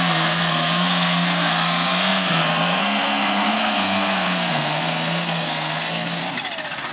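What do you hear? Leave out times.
Turbocharged diesel engine of an International Light Pro Stock pulling tractor running at full throttle under the load of the weight-transfer sled.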